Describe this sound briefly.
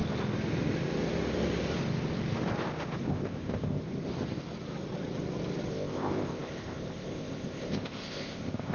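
Steady engine drone and road noise from riding a motorbike through town traffic, with other motorbikes passing.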